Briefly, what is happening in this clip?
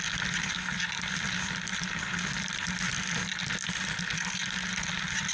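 29er mountain bike rolling over a dirt and gravel trail: steady tyre noise with frequent rattles and knocks from the bike as it goes over bumps.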